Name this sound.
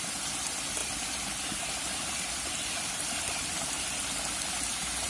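creek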